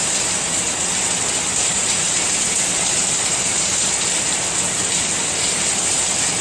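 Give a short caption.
Steady rain: a dense, even hiss with a fine patter of drops, unchanging throughout.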